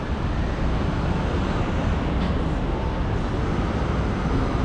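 Steady city street noise: road traffic with a continuous low rumble and hiss.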